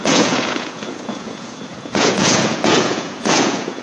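Fireworks going off: a sharp bang just after the start, then after a quieter second a run of four bangs between about two and three and a half seconds in, each trailing off in echo.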